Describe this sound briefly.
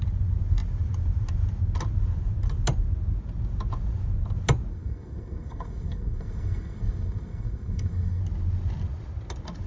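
Seat belt with an automatic locking retractor being pulled and let back by hand.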